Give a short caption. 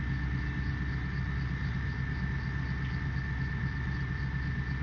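Diesel engines of a Komatsu excavator and a dump truck running steadily while the excavator works its arm, with a steady high whine over the low engine hum.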